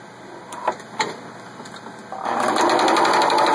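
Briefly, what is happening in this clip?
Vintage Pfaff 297-1 sewing machine stitching one of its built-in decorative patterns.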